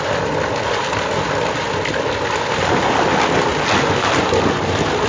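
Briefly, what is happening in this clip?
Water gushing steadily from a pipe and splashing.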